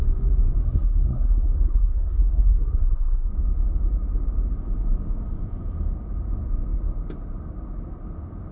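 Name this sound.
car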